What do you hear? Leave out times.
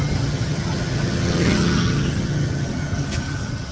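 A motor vehicle driving past on a wet street.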